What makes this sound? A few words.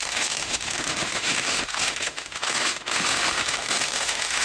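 paper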